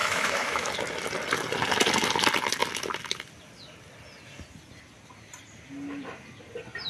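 Hot cooked masoor dal poured from a pot into a stainless steel bowl: a splashing pour lasting about four seconds that stops abruptly. After it, a chicken clucks and small birds chirp now and then.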